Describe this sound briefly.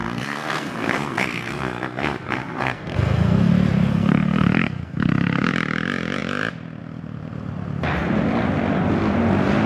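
Race ATV engines revving hard and dropping back, over and over, as quads accelerate through the ruts.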